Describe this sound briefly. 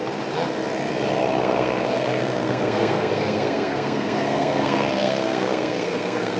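Motorcycle engine running hard as it circles the wooden wall of a well-of-death drum.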